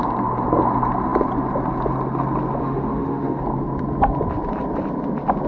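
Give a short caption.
Underwater ambience picked up by a camera below the surface: a muffled rumble with a steady low hum and a few scattered sharp clicks.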